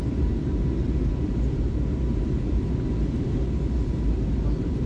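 Airbus A320neo cabin noise in flight: a steady low rumble of airflow and engines heard from a window seat, with a faint steady whine above it.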